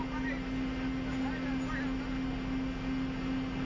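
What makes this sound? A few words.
ship engine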